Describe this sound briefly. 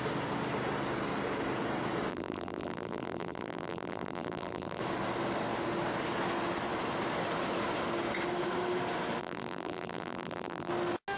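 Small four-wheeled diesel shunting locomotive's engine running steadily, with a low hum that comes up in the later part.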